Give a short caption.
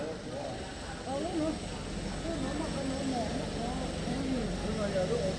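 People talking in low voices over a steady low hum.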